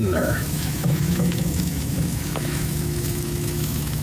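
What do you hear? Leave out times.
Butter-coated crab legs sizzling on a grill over hot coals: a steady hiss with a few small pops as the melting butter cooks.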